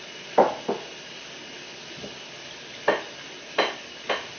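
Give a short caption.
About seven scattered, sharp taps of a fingertip on a smartphone touchscreen while scrolling through an app.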